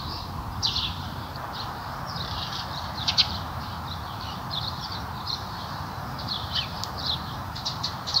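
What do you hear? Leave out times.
Small songbirds chirping and twittering, many short high calls following one another quickly and overlapping.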